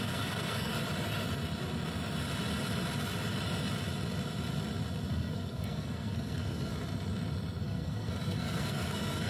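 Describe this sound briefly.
Gas brazing torch burning steadily while it heats a copper refrigeration pipe joint at the filter drier to red heat.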